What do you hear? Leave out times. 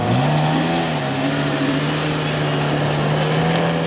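Lamborghini Murciélago LP640's V12 engine pulling away.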